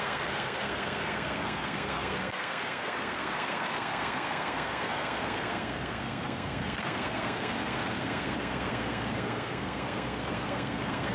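Small waves washing onto a sandy beach, mixed with wind on the microphone, the wash swelling and easing; a low steady hum sits underneath at times.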